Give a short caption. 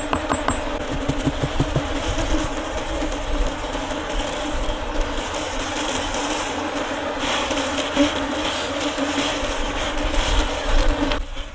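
A honey bee colony buzzing steadily as its hollow-log hive is smoked and cut open for honeycomb.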